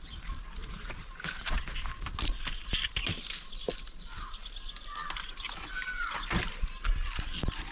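Split firewood being stacked onto a woodpile: a scatter of sharp wooden knocks as pieces strike one another, with faint animal calls in the background.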